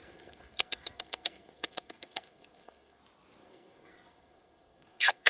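A quick run of about ten sharp clicks, roughly seven a second, then three louder clicks near the end, the first with a short falling squeak.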